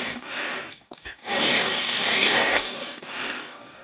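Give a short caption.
A person blowing hard through a clear plastic tube pushed into a drilled hole in asphalt, clearing out the drilling dust before resin anchors are set.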